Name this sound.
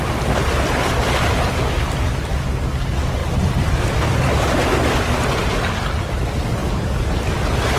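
waves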